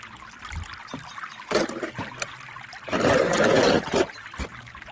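Water trickling steadily, with a sharp click a little before two seconds and a splash of about a second just after three seconds, as die-cast toy cars drop into a plastic tub of water.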